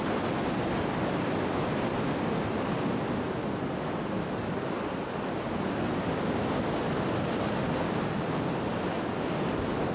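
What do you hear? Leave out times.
Sea surf washing against a rocky shore and concrete tetrapods.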